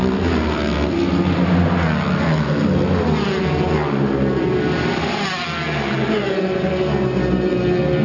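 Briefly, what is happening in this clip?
Racing motorcycles going past at speed, their engines revving hard and changing pitch as they accelerate and shift.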